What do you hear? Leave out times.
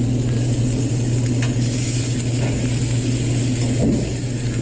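Ribeye steak sizzling in a ridged cast-iron grill pan over a gas burner, over a steady low hum.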